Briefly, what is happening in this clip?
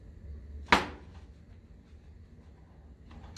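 Paper towels rustling and crumpling as raw whole snapper are patted dry on a cutting board, with a few sharp knocks and clatters.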